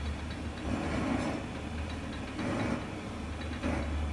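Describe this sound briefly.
Gas torch flame hissing steadily as it heats a bronze sculpture for a hot patina, with small crackling ticks as patina solution is brushed onto the hot metal. There are two brief louder swells late on.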